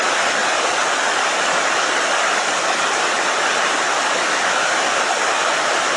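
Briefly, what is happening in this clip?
Creek water rushing in a steady, dense hiss.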